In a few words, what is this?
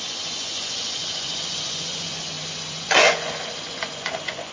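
toy dart blaster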